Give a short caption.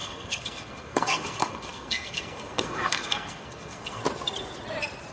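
Tennis ball struck back and forth in a doubles rally.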